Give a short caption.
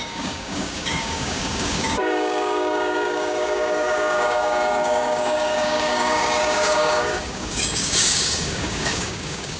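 Diesel freight locomotive air horn and passing train.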